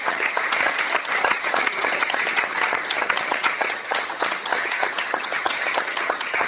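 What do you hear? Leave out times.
Audience applauding: dense, steady hand-clapping.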